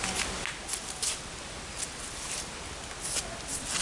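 Footsteps on dry leaf litter: short, crisp rustles at irregular intervals, with one sharp click about two-thirds of a second in.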